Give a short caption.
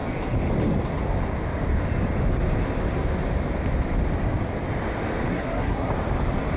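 City road traffic going by, heard as a steady rumble of passing cars, mixed with low wind rumble on a bicycle-mounted action camera's microphone.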